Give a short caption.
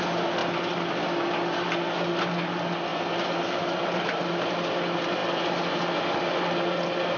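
Stainless steel French fry production line conveyors running: electric gear motors hum steadily, with the rushing noise of the machinery and scattered light clicks from the mesh belt and lifting conveyor.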